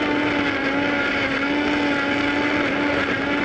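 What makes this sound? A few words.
blender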